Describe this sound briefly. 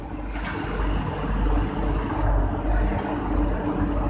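Hot steel rolling mill in operation: a steady, loud drone of roll stands and their drives, with a low steady hum and a few metallic clanks.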